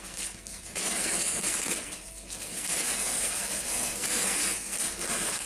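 Plastic courier mailer bag crinkling and rustling in irregular bursts as it is cut open and the packed clothes are pulled out of it.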